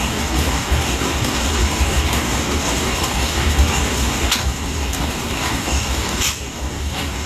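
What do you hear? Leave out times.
Old Deutz stationary engine being turned over by hand at its flywheel to start it. Under a steady low rumble come about six sharp knocks at uneven gaps.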